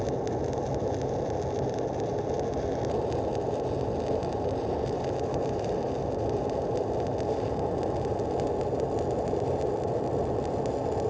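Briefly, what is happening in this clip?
Stick (shielded metal arc) welding arc burning overhead with a low-hydrogen electrode while a cap-pass stringer bead is run. The sound is steady and unbroken, the sign of one continuous bead laid without a restart.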